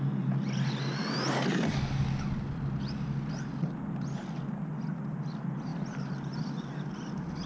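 RC truggy's electric motor whining up in pitch as it accelerates, then a loud impact about one and a half seconds in, the truggy crashing or landing hard. A sharp knock follows a couple of seconds later, then short bursts of motor whine as the throttle is blipped.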